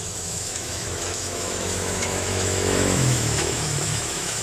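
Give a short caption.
Sliced onions sizzling on a hot flat-top griddle while a metal spatula stirs and scrapes them across the steel, over a steady low rumble.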